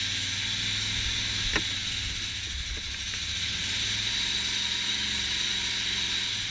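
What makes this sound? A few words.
motorcycle engine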